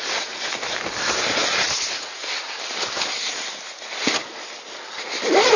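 Rustling of nylon clothing and tent fabric as a down jacket is put on inside a small tent, with small clicks and a brief rasping sound near the end.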